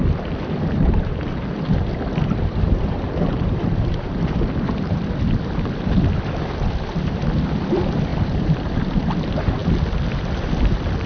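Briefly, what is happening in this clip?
Wind buffeting the microphone over sloshing sea water.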